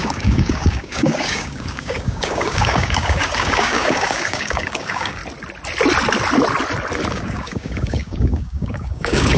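Hooked redfish thrashing and splashing at the surface beside the boat as it is brought in and grabbed by hand, with irregular sharp splashes.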